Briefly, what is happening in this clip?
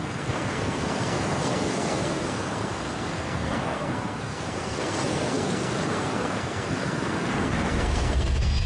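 Ocean surf: waves washing in.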